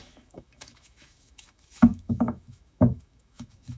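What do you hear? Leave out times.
A deck of tarot cards shuffled by hand: a quick run of crisp card flicks and riffles.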